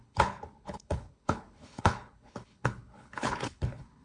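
Laser-cut plywood pieces being pressed out of their thin sheet by thumb, giving about a dozen sharp wooden snaps and cracks, irregularly spaced, some followed by a short rattle.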